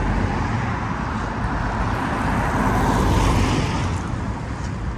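Road traffic on a city street: a steady rush of tyres and engines that swells as a vehicle passes about three seconds in, then eases off.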